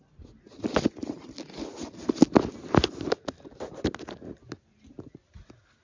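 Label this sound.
rustling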